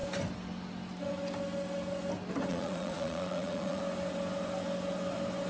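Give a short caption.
CNC tube bending and sawing machine running with a steady motor hum, broken by a few knocks as its clamps and bending head move.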